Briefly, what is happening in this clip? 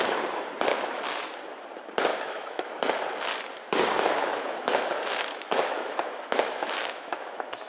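New Year's Eve fireworks: firecrackers and rockets going off in a dense, continuous barrage of overlapping bangs and crackles, some close and some far off.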